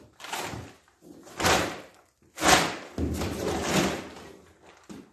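Jobsite table saw and its folding metal stand being tipped and handled: a string of separate clunks, knocks and scrapes, with one longer scrape past the middle.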